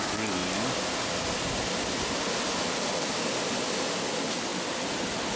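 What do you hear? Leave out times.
Strong storm wind, a loud, steady rushing noise with the wind buffeting the microphone.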